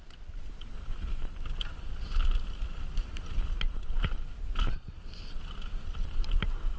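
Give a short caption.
Mountain bike rolling fast down a dirt forest trail.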